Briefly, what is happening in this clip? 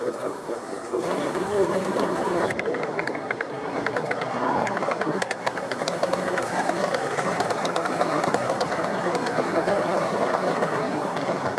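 Model trains running along the layout track, a steady rolling rumble of small wheels on rail.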